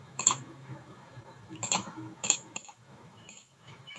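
A handful of faint, sharp clicks, irregularly spaced, over near silence; the loudest comes about half a second in.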